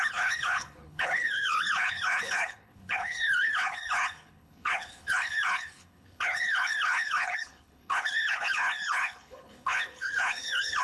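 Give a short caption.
A stray dog caught in a net, crying and yelping in distress.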